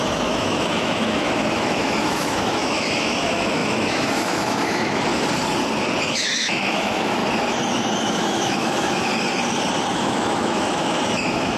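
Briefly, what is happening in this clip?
Several go-kart engines running together, their pitch rising and falling as the karts accelerate and slow around the track. The sound breaks off abruptly a few times and picks up again.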